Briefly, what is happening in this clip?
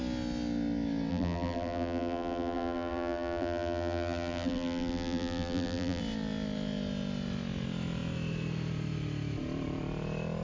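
Kawasaki Ninja 400's parallel-twin engine heard from on board, its pitch climbing and falling again and again as the rider accelerates, shifts and slows for corners.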